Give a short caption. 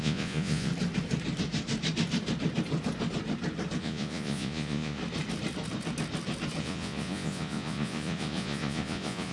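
The steam locomotive Foremark Hall, a GWR Hall-class two-cylinder 4-6-0, running past with a rapid, even beat of exhaust over a steady low rumble.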